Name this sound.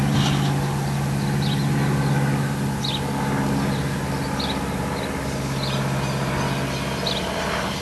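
road traffic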